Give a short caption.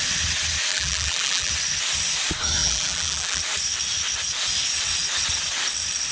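Angle grinder with a flap disc grinding a steel bracket clamped in a vise, a steady hiss.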